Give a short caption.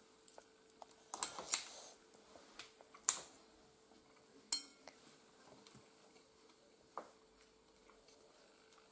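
Metal fork and knife clinking and scraping against a ceramic bowl: scattered sharp clinks.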